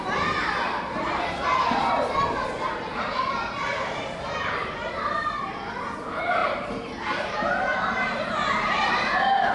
Rodez, France - La récréation
les écoliers en récréation
Schoolchildren in Recreation
May 2017